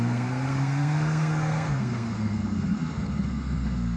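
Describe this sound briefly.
Suzuki 4x4's engine working as it climbs a muddy, rutted track.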